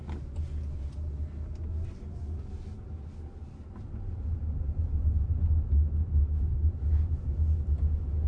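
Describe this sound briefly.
Road and tyre rumble inside the cabin of a Jaguar I-Pace electric car driving along a city street.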